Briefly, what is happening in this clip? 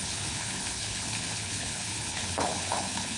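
Vegetables and paneer sizzling steadily in hot oil in a nonstick kadai.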